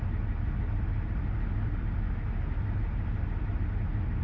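Steady low rumble of a heavy engine idling.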